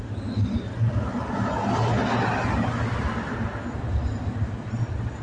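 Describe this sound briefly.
A car engine idling as a low steady hum.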